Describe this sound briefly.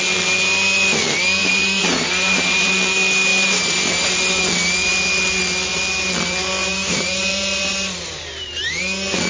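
Makita XRU11M1 18V brushless cordless string trimmer running and cutting grass, a steady motor whine. Its pitch dips briefly again and again as the line bites into the grass.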